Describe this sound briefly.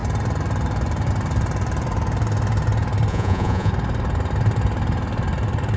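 Small fishing boat's engine running steadily: a low drone with a faint, slightly wavering whine above it.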